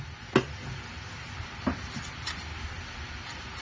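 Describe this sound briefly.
Sharp knocks of wooden parts handled on a wooden workbench while the thin back panel is fitted onto the glued lyre frame.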